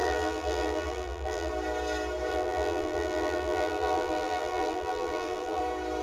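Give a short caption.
Locomotive air horn sounding a chord: two short blasts.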